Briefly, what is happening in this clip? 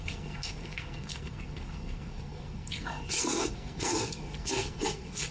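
A man slurping and chewing noodles.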